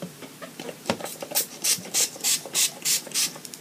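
Finger-pump mister of a bottle of Wet n Wild Photo Focus makeup setting spray being spritzed onto the face: about seven quick hissing sprays in a row, roughly three a second, after a small click about a second in.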